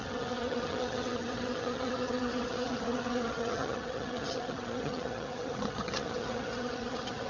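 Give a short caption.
Bees buzzing in flight as they forage on the creeper's flowers.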